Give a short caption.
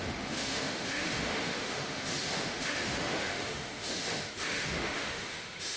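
Fully automatic namkeen snack pouch packing machine with a multihead weigher, running.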